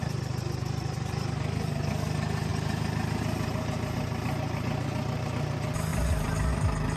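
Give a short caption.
Mahindra Arjun tractor's diesel engine running steadily while the tractor drives along towing a seed drill.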